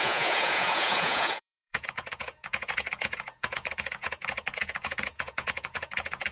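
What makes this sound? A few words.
stream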